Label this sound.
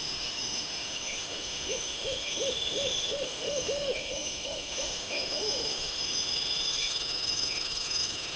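owl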